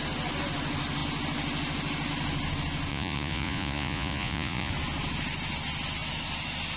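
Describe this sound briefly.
A 36-inch band sawmill running steadily, its blade sawing lengthwise through a teak log.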